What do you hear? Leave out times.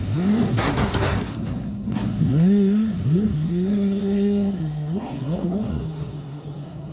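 Mini jet boat's engine running hard, its pitch rising and falling as the throttle is worked.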